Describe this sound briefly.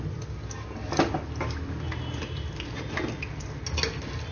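Perforated steel slotted spoon clinking and scraping against a frying pan and a steel plate as fried battered brinjal slices are lifted out of hot oil. There are scattered sharp clinks over a low steady hum.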